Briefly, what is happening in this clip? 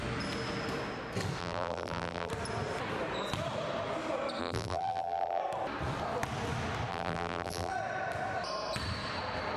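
Basketballs bouncing on a hardwood gym floor, with short impacts, sneaker squeaks and indistinct voices and shouts echoing in a large gym.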